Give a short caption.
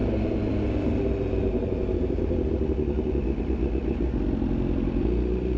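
Motorcycle engine running steadily.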